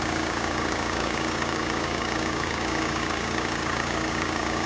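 Renault Laguna II's 1.9 dCi F9Q750 four-cylinder turbodiesel idling steadily.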